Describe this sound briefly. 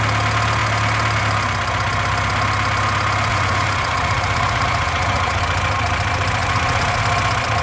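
Lada 1200L Zhiguli's four-cylinder engine idling steadily just after starting.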